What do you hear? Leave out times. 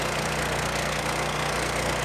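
A petrol pressure washer's Loncin G420 single-cylinder engine running steadily at constant speed, driving the pump that feeds a rotary surface cleaner, over an even hiss.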